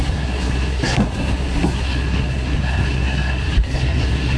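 A steady low mechanical hum throughout, with a few brief thuds of people landing on trampoline beds, the clearest about half a second in.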